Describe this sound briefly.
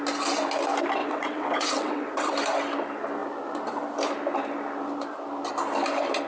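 Metal spoon scraping and clinking against the inside of a metal cooking pot as chopped chayote is stirred, in irregular strokes over a steady low hum.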